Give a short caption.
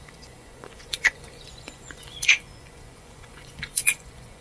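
Close-miked kissing: a series of short lip smacks, several in quick pairs.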